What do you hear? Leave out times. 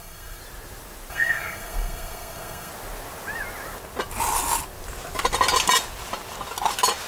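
Metal camp cookware and utensils clinking and knocking as they are handled: a scattered, irregular run of sharp clinks.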